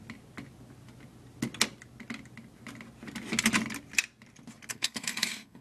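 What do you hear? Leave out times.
Metal clicks and clacks from the front bracket of a Dell PowerEdge 2950 server rail being released, turned round and clipped back by hand.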